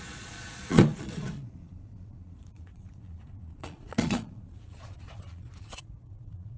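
A hand drill running briefly against the steel lid of a pellet grill and stopping about one and a half seconds in, with a sharp knock just before it stops. Then two more knocks and lighter clicks of tools being handled on the metal.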